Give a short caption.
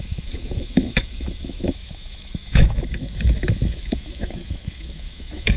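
Underwater.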